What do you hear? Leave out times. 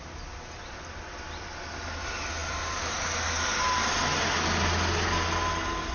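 A road vehicle driving past.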